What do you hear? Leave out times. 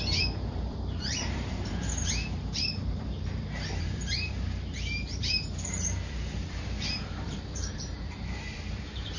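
A flock of Gouldian finches and canaries in an aviary chirping and tweeting: many short, high calls overlapping one another, over a steady low hum.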